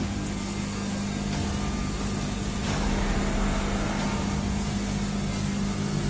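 Steady machine hum from running kitchen equipment, one constant low pitch over an even hiss.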